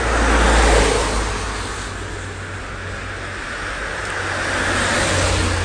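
Cars driving past on a street: tyre and engine noise swells as one car passes about a second in, fades, then builds again as another car approaches near the end.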